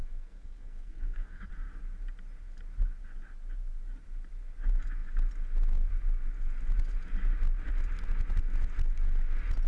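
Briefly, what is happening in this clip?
Mountain bike running fast down a dirt trail, heard from a helmet-mounted camera: heavy wind buffeting on the microphone, tyres on loose dirt with a hiss that swells and fades with speed, and scattered rattles and knocks as the bike goes over bumps.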